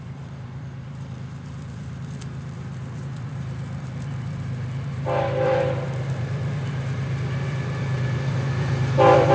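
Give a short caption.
Florida East Coast Railway freight train led by two GE ES44C4 diesel locomotives, approaching and passing close by: the engines' low drone grows steadily louder as they work under power, the air horn sounds repeated blasts for the grade crossing, and after the locomotives go by, the freight cars roll past with continuous wheel clatter.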